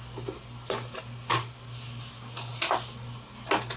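Several sharp, separate clicks and taps as the metal needle plate is pressed and fitted back into place over the bobbin area of a sewing machine, including a quick double click near the middle.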